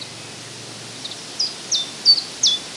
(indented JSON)
{
  "title": "Horní Orlice, Červená Voda, Česká republika - ptáčkové v lese",
  "date": "2013-07-01 15:30:00",
  "latitude": "50.06",
  "longitude": "16.80",
  "altitude": "786",
  "timezone": "Europe/Prague"
}